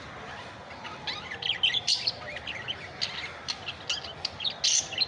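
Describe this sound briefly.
Several budgerigars chirping: short, high chirps in irregular bursts.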